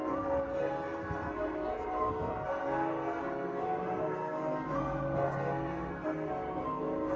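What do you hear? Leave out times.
Canterbury Cathedral's tower bells being change-rung: a continuous, unbroken stream of overlapping bell strokes at several pitches.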